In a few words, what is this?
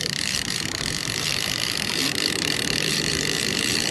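fishing reel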